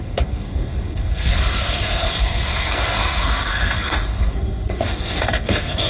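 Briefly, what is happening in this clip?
Light taps of tweezers on paper.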